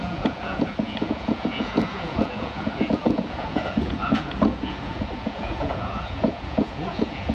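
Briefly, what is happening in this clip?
Kintetsu electric train heard from inside the car while running: a steady rumble of wheels and running gear, with frequent irregular clicks and knocks as the wheels run over the track.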